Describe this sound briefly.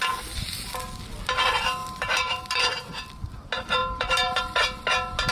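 Metal tongs tapping and scraping against a square black skillet as cooked maitake mushrooms are scraped out of it. The pan rings briefly after each of the many quick, irregular clinks.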